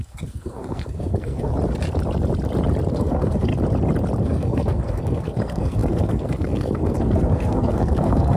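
Steady low rumble of wind buffeting the microphone, over several dogs lapping milk from a plastic tray with light, irregular clicks.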